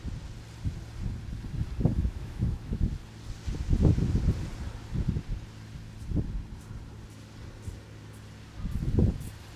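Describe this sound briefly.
Wind buffeting the camera's microphone in irregular low rumbling gusts.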